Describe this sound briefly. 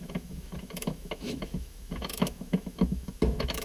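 Ratcheting torque wrench clicking in short runs as it tightens a seatbelt buckle's floor anchor bolt, with a few louder knocks of the tool.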